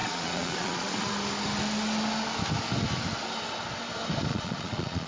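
Truck engines running, with a steady low hum through the first half and rougher, uneven engine noise in the second half.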